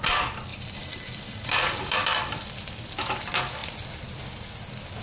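Steamed fenugreek-and-pea muthiya pieces tipped into hot oil in a steel kadhai with tempered seeds, frying with a steady sizzle. Several sharp clatters against the steel pan come in the first four seconds.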